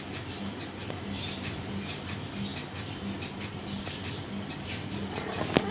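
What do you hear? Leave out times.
Rapid high-pitched chirps and ticks.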